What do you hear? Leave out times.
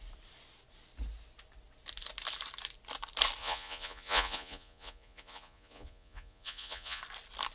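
Foil baseball card packs being torn open and crinkled by hand, in repeated short bursts of tearing and crinkling.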